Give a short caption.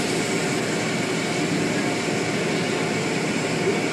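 Car wash machinery running, a steady unbroken rushing noise with a faint hum.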